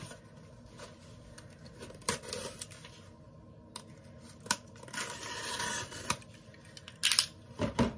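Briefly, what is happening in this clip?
Cardboard shipping box being opened by hand: irregular cutting, tearing and scraping of tape and cardboard flaps, with sharp clicks and knocks scattered through.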